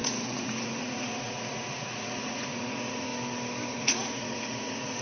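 Popcorn machine running with a steady hum, with one sharp click about four seconds in.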